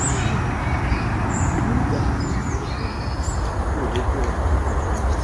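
Outdoor ambience: a steady low rumble of wind on the microphone with a few faint bird chirps.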